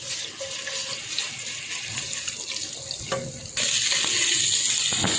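Ginger-garlic paste sizzling in hot ghee in a non-stick wok as it is stirred with a silicone spatula. The sizzle is a steady hiss that gets suddenly louder about three and a half seconds in, with a couple of light knocks from the spatula.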